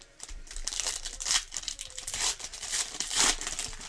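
Foil wrapper of a Donruss basketball card pack crinkling and tearing as it is ripped open by hand, in several loud crackly bursts.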